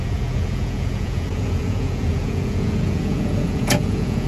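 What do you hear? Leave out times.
Steady low engine rumble heard inside a tractor cab, running alongside a combine that is unloading corn into the grain cart.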